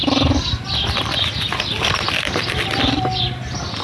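A plastic food wrapper crinkling as it is handled, with two sharp snaps a little after two seconds in, over faint bird chirps. A short voice sound comes right at the start.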